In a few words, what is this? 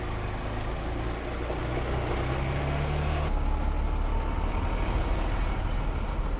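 motorcycle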